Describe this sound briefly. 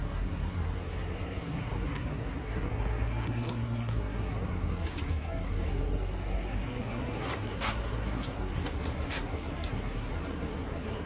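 Scania CN270UB city bus heard from inside the passenger cabin while driving.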